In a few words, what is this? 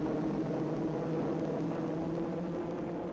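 aircraft engine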